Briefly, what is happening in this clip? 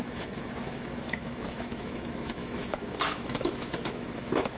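Scattered light clicks and knocks, about a dozen at irregular intervals, from handling things in a small kitchen.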